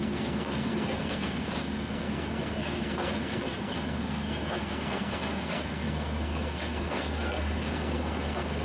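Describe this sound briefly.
Bangladesh Railway intercity passenger coaches rolling past on the track, a steady rumble with the wheels clacking over the rail joints.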